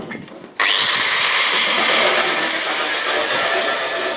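Angle grinder starting about a second in, with a brief rising whine as it spins up, then grinding steadily on the steel body of a 1943 VW Typ 82. It is working on an old wheel rim welded on as a makeshift spare-wheel mount, which is to be removed.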